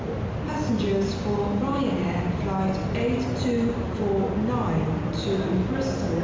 Faro, Portugal - Faro - Portugal - Airport
Faro - Portugal
Aéroport - ambiance hall d'embarquement.
Zoom H3VR
7 October 2018